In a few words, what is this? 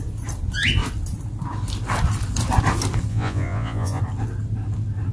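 dog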